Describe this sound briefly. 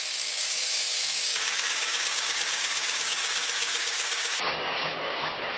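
3D-printed nutating-disk air engine running on compressed air: a steady hiss of air with a fast, even rattle from the wobbling disk.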